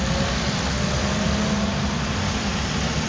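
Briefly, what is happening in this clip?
Street traffic noise from cars passing and running on a wide city road.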